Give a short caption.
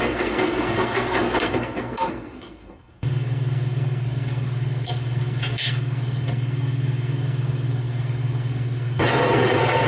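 Drill press motor running steadily as a twist bit cuts through steel plate.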